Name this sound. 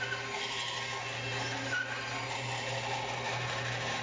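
bandsaw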